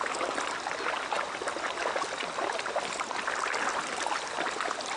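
Lake water lapping and splashing gently against a concrete harbour wall and the stones at its foot: a steady wash with many small ticks and trickles.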